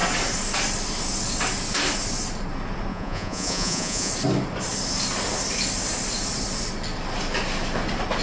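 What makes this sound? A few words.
spray paint can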